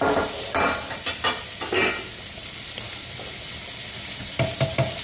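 Diced chicken thighs sizzling in hot olive oil in a large pot, with a series of sharp clacks and scrapes of a utensil against the pot as the pieces are stirred; the loudest clacks come in the first two seconds and a few more near the end.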